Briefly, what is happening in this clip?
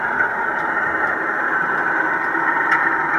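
Model Class 37 diesel locomotive and its train running on the layout: a steady mechanical running noise with a few light clicks.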